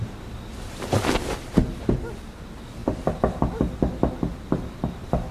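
Knuckles rapping on a wallpapered interior wall. A couple of single knocks come first, then a quick, even run of knocks, about three or four a second, from about halfway through.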